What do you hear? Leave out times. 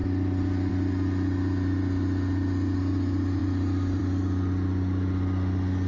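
Tracked asphalt paver's diesel engine running at a steady speed as the machine creeps onto a lowboy trailer: a loud, even, low hum that hardly changes.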